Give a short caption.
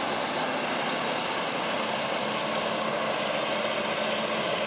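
Claas Jaguar 970 self-propelled forage harvester chopping maize and blowing the silage into a trailer alongside, with the tractor engine running close by: a loud, steady machine noise.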